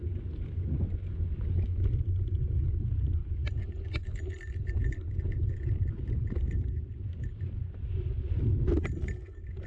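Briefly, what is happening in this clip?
Mountain bike rolling over a dirt singletrack, heard from a bike-mounted camera: a steady heavy rumble of wind and trail vibration on the microphone.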